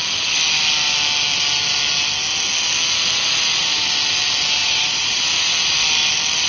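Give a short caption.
Angle grinder with a flap disc sanding down wooden knife-handle scales, heard very faintly: a steady hiss with a thin whine that wavers slightly in pitch.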